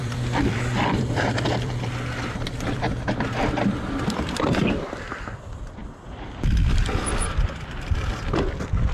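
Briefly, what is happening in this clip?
Mountain bike riding down a dirt trail.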